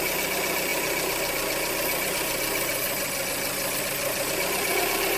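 Hyundai Elantra 2.0-litre four-cylinder engine idling with a miss on cylinder 3. The misfire comes from a vacuum leak at the intake manifold gasket around the base of that cylinder's injector.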